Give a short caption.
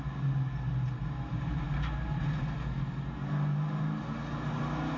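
Race-prepared Chevrolet Camaro's V8 engine heard from inside the cabin under racing load, its revs climbing through the gears and dropping again several times.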